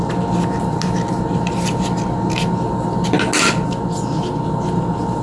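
Small scissors snipping the soft, leathery shell of a ball python egg in a few faint clicks, with one much louder sharp clack about three and a half seconds in.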